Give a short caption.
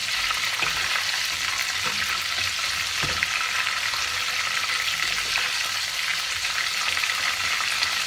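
Battered salt cod (baccalà) pieces deep-frying in a pot of hot oil: a steady, dense sizzle full of fine crackles.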